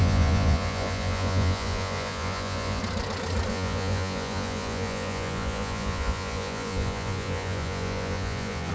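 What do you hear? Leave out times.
1966 Case 530 tractor's LP-gas four-cylinder engine idling steadily, with the engine newly brought back to running.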